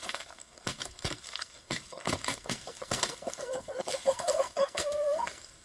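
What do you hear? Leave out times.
Chickens clucking in short, bending calls, with scattered sharp clicks and crinkles as foil pouches are handled in a cardboard box.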